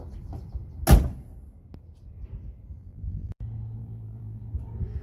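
A 1967 Chevelle's car door being shut: one loud slam with a short ring about half a second in, between quieter handling noises.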